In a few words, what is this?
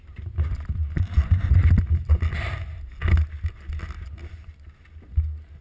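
bobsleigh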